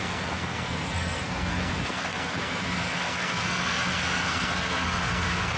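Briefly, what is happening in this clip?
Heavy diesel earthmoving machinery, bulldozer or dump truck engines, running under load.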